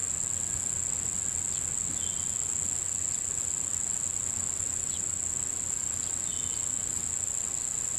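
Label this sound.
insects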